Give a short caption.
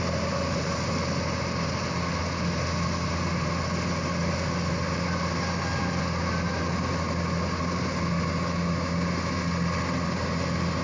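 Kubota DC-105X combine harvester running steadily while cutting and threshing rice: a continuous engine drone.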